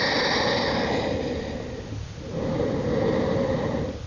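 A person's slow, audible breath out that fades away over the first second or so, then a softer breath later on.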